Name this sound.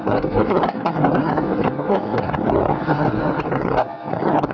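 skateboard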